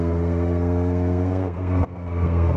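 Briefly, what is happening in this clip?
Kawasaki Z900 inline-four with a Zard full exhaust system, running under way as heard from the rider's seat.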